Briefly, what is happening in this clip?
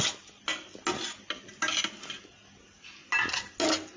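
Steel spoon scraping and clinking against a stainless steel pan, scooping crumbly milk kova out into another steel bowl in quick irregular strokes.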